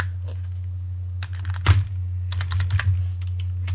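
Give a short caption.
Computer keyboard typing.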